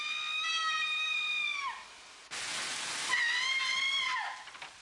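A woman screaming: two long, high-pitched screams, each held for a second or more and falling away at the end, with a short rush of noise between them.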